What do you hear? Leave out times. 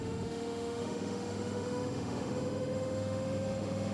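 IHI Dynajet small gas-turbine generator running, its turbine whine rising slowly and steadily in pitch over a steady low hum.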